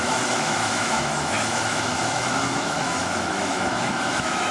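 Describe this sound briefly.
Off-road race car engines running on a dirt track.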